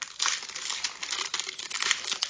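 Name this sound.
card pack wrapper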